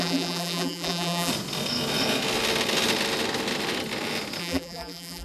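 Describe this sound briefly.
Crickets chirping steadily behind indistinct background voices.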